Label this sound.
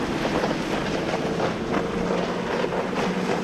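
motorboat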